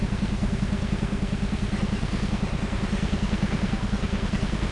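Steady low pulsing hum of an old film soundtrack, about a dozen even pulses a second, with a faint steady tone over it.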